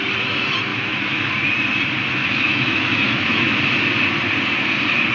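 Steady rushing background noise on an outdoor nest-cam microphone, with faint, thin, high wavering calls on top: downy peregrine falcon chicks begging as the adult feeds them.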